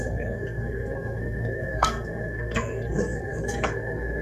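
Wooden spoon stirring and scooping chicken stew in a pressure cooker's metal inner pot: wet sloshing of the broth, with a few sharp knocks of the spoon against the pot about two to four seconds in.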